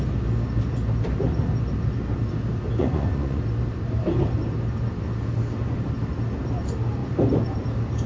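Steady low rumble and hum of a train carriage running, heard from inside, with a few faint clicks and knocks.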